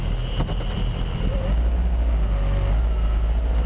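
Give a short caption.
Motorcycle engine pulling away and accelerating, with wind rushing over the microphone.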